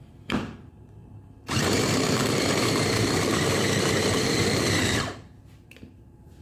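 Electric mini food chopper with a glass bowl running to mince raw chicken thigh fillet: a steady motor-and-blade noise for about three and a half seconds that then stops. A single sharp knock comes about a second before it starts.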